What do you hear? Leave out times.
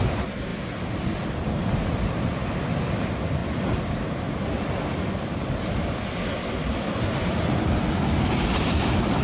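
Rough storm sea.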